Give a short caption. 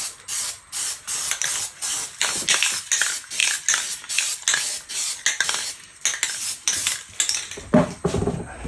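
Aerosol spray paint can sprayed in rapid short bursts of hiss.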